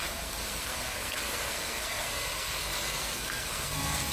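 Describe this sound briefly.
Off-road 4x4 on a wet, muddy trail.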